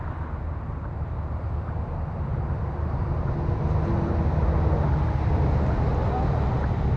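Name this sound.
traffic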